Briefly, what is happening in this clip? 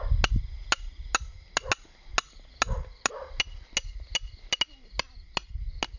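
Firewood being chopped by hand.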